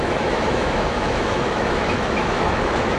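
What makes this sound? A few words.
freight train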